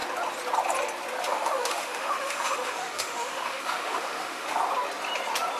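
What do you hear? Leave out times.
Feral pigeons feeding on a concrete window ledge: irregular coos and scuffling, broken by scattered sharp taps of beaks and feet on the ledge.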